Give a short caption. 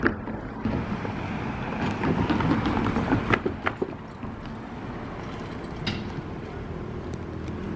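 Electric commuter train of the Kyoto Municipal Subway running past, its wheels clattering over rail joints and points over a steady rumble.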